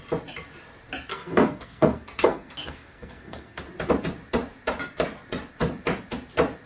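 A utensil stirring sticky risen yeast dough in a glass bowl, knocking against the side of the bowl in an uneven run of sharp clinks, about two to three a second.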